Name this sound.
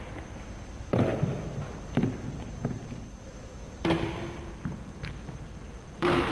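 badminton racket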